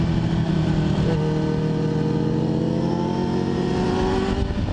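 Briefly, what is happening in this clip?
Kawasaki ZX-10R's inline-four engine heard from on the bike, revving up and down as it accelerates and rolls off.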